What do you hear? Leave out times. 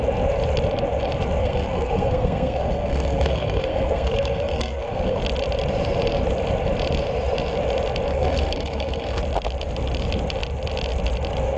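Steady wind and road rumble from a camera mounted on a road bike's handlebars while riding on asphalt. The noise is loud and constant and does not change.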